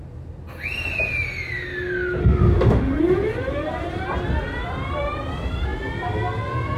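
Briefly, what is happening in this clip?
Kintetsu 7000 series electric train's Mitsubishi GTO VVVF inverter starting up as the train pulls away.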